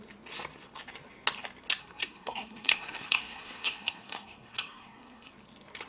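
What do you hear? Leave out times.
Crunching bites and chewing of an extra-crispy Noorang Tongdak fried chicken drumstick.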